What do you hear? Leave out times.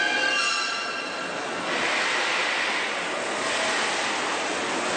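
Continuous loud machinery noise on a rail coach factory shop floor.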